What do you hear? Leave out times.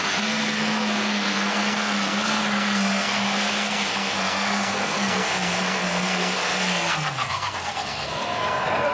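A pro stock pulling tractor's diesel engine idles.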